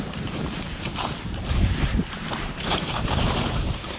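Skis hissing and scraping through fresh powder snow while skiing downhill, with wind rushing over the action camera's microphone. The snow sound swells in a couple of louder surges as the skier turns.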